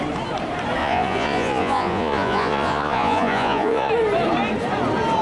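Chatter of many overlapping voices from people standing around a running track, none of them clearly heard above the rest.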